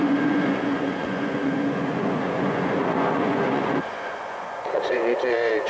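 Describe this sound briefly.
B-52 Stratofortress turbojet engines running, a steady whine over a rushing hiss.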